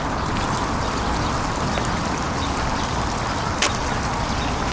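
Steady outdoor background noise picked up by the camera microphone, with a single sharp click about four seconds in.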